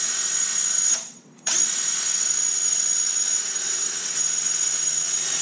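Cordless drill running steadily while drilling a pilot hole in a grille filler panel. It stops briefly about half a second in, then spins up again and runs on with a steady whine.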